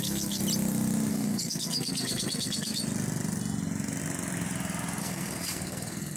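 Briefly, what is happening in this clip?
Motorcycle engines running on the street.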